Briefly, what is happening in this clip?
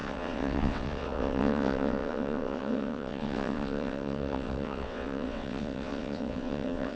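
Mountain bike rolling down a rutted dirt trail.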